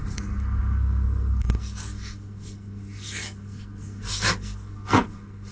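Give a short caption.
Double-sided tape handled and cut with small side cutters.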